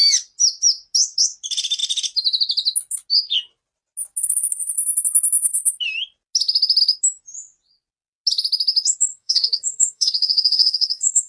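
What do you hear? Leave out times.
Van Hasselt's sunbird (kolibri ninja) singing.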